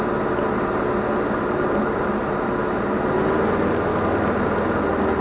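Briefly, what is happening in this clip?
Cabin sound of a Diamond DA40 light airplane on final approach: the single piston engine and propeller droning steadily with wind noise.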